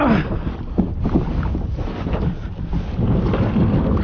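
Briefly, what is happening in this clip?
Plastic sit-on-top kayak being launched off a shingle beach: the hull scrapes and knocks over the pebbles into the water, with water sloshing and wind buffeting the microphone.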